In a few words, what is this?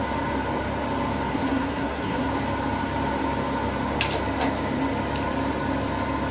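spoon and bowl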